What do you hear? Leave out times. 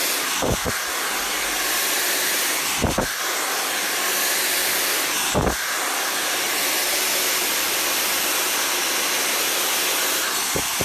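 Hair dryer blowing steadily.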